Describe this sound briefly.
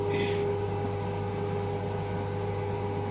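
Steady electrical hum of a running kitchen appliance.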